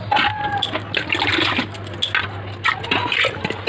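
Soaked lentils being tipped from a metal bowl into water in an aluminium pressure cooker: irregular splashing and sloshing, with short clinks and scrapes of metal on metal.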